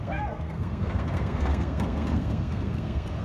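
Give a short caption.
A vehicle driving over sand: a steady low rumble of engine and tyres.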